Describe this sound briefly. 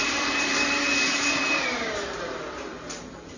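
Cordless stick vacuum running steadily with a high motor whine as it sucks up cement grit from the floor.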